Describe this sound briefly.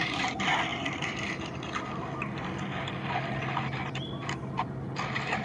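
A flock of birds chirping and calling, a dense chatter of many short, quick notes, over a faint steady low hum.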